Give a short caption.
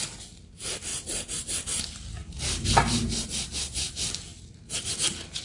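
Hand nail file rasping in quick back-and-forth strokes across an Acrygel (gel–acrylic hybrid) nail, shaping the sidewalls and free edge.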